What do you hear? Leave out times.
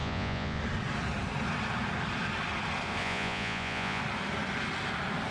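F-16 fighter jet taking off with its afterburner lit: a loud, steady jet roar.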